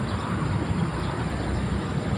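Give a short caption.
Steady low rumble of traffic on the toll road overhead, running on without a break.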